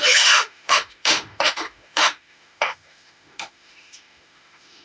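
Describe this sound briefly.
Steel spoon scraping and pressing across a coated frying pan, stirring semolina cooked with water into a thick dough.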